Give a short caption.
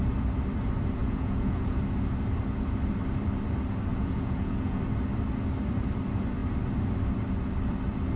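Steady mechanical hum and low rumble from a parked Tesla's climate control, its cabin fan and air-conditioning running in Dog Mode to hold the cabin at about 70 °F.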